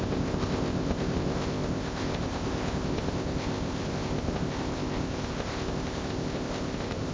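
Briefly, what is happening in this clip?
Steady road noise of a car at highway speed, a low rumble of tyres and wind at an even level, sped up to double speed.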